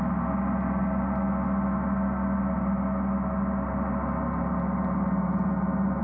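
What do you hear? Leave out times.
A 38-inch Paiste Earth Year planet gong, tuned to C sharp (136.1 Hz), played with soft felt mallets. It gives a dense, sustained wash of many overlapping tones.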